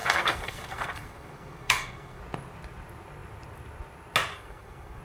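Two sharp clicks about two and a half seconds apart, with a smaller tick between them, over a faint low hum.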